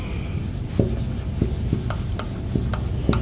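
Marker pen writing on a whiteboard: faint short taps and strokes, starting about half a second in.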